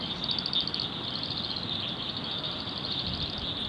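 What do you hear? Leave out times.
A steady, high-pitched chirring chorus of small calling animals from the flooded wetland.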